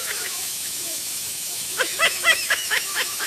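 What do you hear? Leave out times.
Stovetop pressure cooker venting steam in a steady hiss through its whistle valve, with children's squeals and laughter over it.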